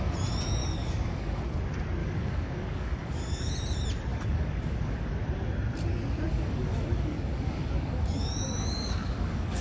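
A bird giving three short, high-pitched squealing calls, a few seconds apart, each rising and falling, over a steady low rumble of street noise.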